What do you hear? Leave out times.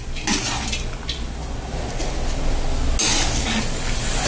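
Metal slotted spoon scooping boiled penne from a steel kadhai of water.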